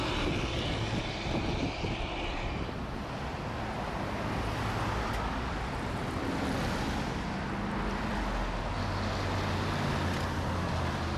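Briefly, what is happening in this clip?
Loaded logging trucks driving past at close range: heavy diesel engines and tyre noise on the road, loud and steady.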